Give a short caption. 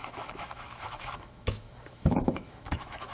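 A stencil brush scrubbing and dabbing metallic gilding paste through a stencil onto a canvas panel.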